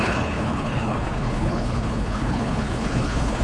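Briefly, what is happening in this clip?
Street traffic.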